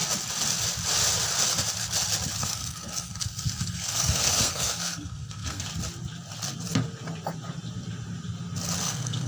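Thin plastic bag rustling and crinkling as it is pulled off a rubber boot, loudest in the first half, easing off, then picking up again near the end, over a steady low hum.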